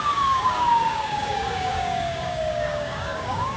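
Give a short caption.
Emergency vehicle siren wailing.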